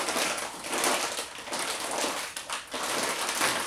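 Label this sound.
chip bag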